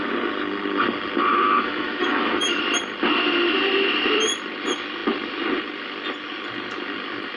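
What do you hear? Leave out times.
An RCA portable tube radio being tuned between stations.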